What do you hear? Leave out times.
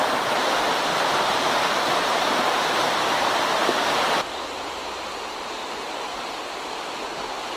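Shallow mountain stream rushing over rocks in riffles, a steady hiss of running water.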